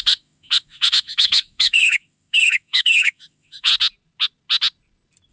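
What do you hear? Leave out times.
Sooty-headed bulbul (kutilang) calling energetically: loud clusters of short, chirpy notes, repeated again and again with short pauses between the phrases.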